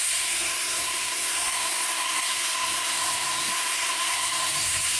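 Angle grinder with a hoof-trimming disc running steadily, grinding down a cow's hoof sole: an even hiss over a faint motor whine.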